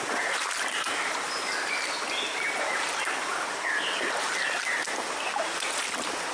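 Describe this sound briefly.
Someone wading through a shallow stream.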